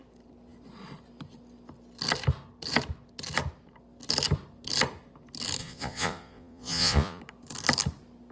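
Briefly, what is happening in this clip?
A kitchen knife chopping vegetables on a cutting board.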